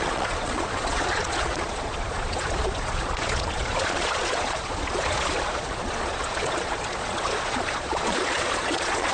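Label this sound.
aquarium water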